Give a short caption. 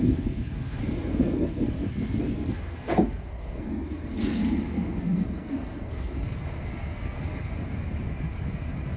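Seawind 1600 catamaran motoring away from a dock: a low steady rumble of engine and wind on the microphone, with water moving along the hulls.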